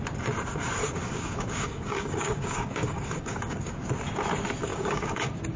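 Paper rustling and rubbing as the pages and a loose card of a thick handmade paper journal are handled and turned, with a few short, sharp paper clicks in between.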